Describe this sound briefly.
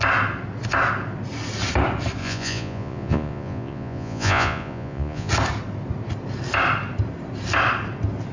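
A chef's knife cutting tomato and king oyster mushrooms on a wooden chopping board.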